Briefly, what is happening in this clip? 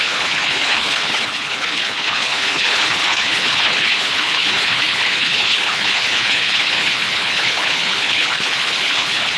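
Small hailstones falling heavily onto pavement, a steady, dense patter of pellets striking the ground.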